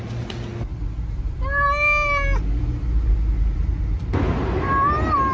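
A cat meowing in protest from inside a mesh pet carrier: one long, drawn-out meow about two seconds in, then a second meow near the end that bends up and down in pitch, over a low rumble.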